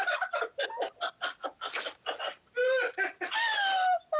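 A woman laughing hard: a rapid string of short bursts of laughter, then long high-pitched squealing cries that fall in pitch, about three in the last two seconds.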